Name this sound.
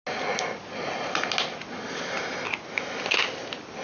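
hacksaw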